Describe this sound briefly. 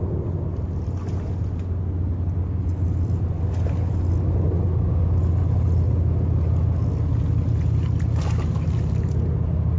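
Boat motor running steadily with a low hum, with a few faint clicks over it.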